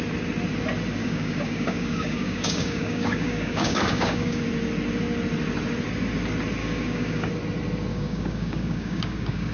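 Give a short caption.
JCB 4CX backhoe loader's diesel engine running steadily under load as the backhoe arm drags its bucket through the topsoil and lifts it.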